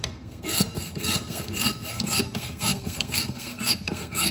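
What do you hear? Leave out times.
Hand bow-frame meat saw cutting through a deer's skull bone between the eye and the antler burr with quick back-and-forth strokes, to take off the antlered skull plate.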